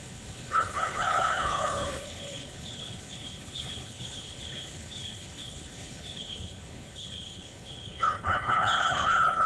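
Two long bird calls about seven seconds apart, with a quick, regular string of short high chirps running between them.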